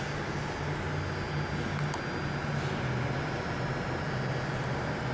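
Electric drive of a P&H WP12 welding positioner running with a steady low hum and hiss, and a light click about two seconds in.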